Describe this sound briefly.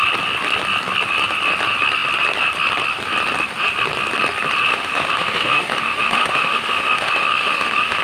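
Rain falling steadily, an even crackling patter, with two steady high tones running through it.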